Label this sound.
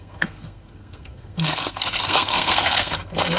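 plastic bag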